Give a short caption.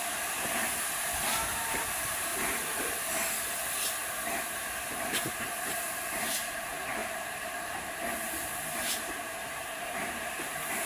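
LNER A4 Pacific No. 60009's steam locomotive running slowly with a steady hiss of steam.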